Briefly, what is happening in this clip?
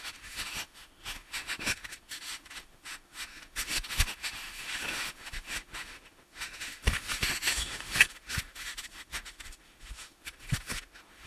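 Handling noise from a GoPro Hero 3 action camera in its housing rubbing and knocking against a life jacket and its straps. The result is irregular scraping with frequent small clicks and knocks.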